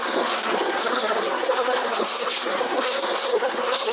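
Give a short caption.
A swarm of thousands of honey bees buzzing in a steady, dense hum as they crowd and walk into a hive entrance.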